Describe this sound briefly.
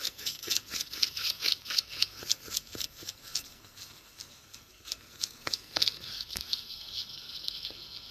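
Jhalmuri (puffed rice with chopped onion, chili and spices) being stirred fast with a spoon in a plastic bowl.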